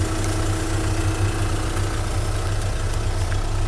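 Renault Mégane 1.5 dCi four-cylinder turbodiesel engine idling, a steady, even hum heard from inside the car's cabin.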